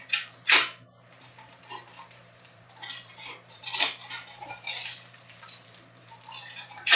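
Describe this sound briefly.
Topps Chrome trading-card packs being handled and opened: the foil wrappers crinkle and rustle in short, irregular bursts, with the light clicks of cards being handled.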